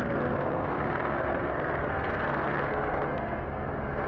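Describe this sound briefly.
Race-convoy motor vehicles heard from road level.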